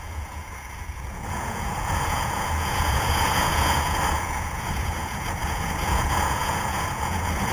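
Skiing downhill: wind buffeting the microphone over the hiss of skis sliding on groomed snow, growing louder about a second in as speed builds.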